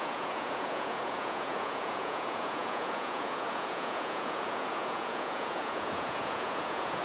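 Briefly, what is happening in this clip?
Shallow river rapids running over boulders and stones: a steady rushing of water.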